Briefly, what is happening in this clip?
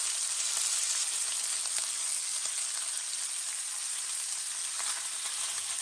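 Thin-sliced beef sizzling steadily in oil in a hot stainless wok, seared undisturbed on one side.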